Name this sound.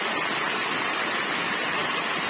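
waterfall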